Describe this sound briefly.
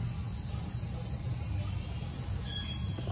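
Steady high-pitched insect chorus droning without a break, over a steady low rumble, with faint scattered chirps now and then.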